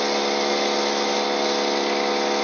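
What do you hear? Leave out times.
Pressure washer running steadily while it drives a foam cannon: a constant motor-and-pump whine at one pitch, with the hiss of the foam spray over it.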